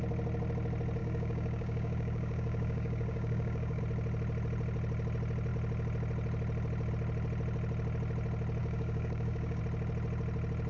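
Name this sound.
truck engine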